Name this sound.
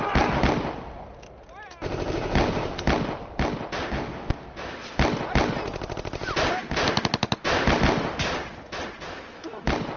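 gunfire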